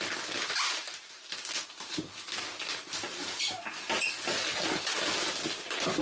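Polystyrene foam packing blocks squeaking and scraping against each other and the cardboard box as hands work them loose, in a run of irregular rubs and squeaks.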